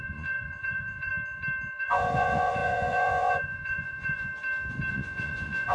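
Railroad crossing bell ringing steadily, about two and a half strikes a second, while a train blows a chord of several notes twice: a blast of about a second and a half a little over a third of the way in, and another starting near the end.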